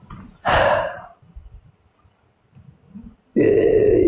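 A man's single audible sigh, a breath out, about a second in, then a short hummed 'mm' near the end.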